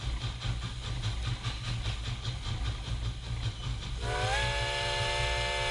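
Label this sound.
steam whistle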